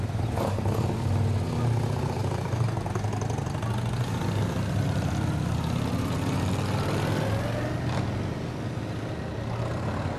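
Cruiser and touring motorcycles riding slowly past one after another, their engines running at low revs with a steady low rumble and a rise and fall in pitch as one goes by.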